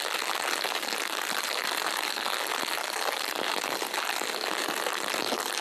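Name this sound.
rain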